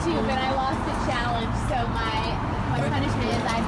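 People talking at a sidewalk table, with road traffic running underneath as a steady low rumble.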